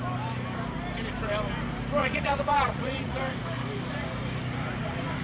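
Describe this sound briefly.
A vehicle engine idling steadily, its low hum running under scattered voices of people talking nearby.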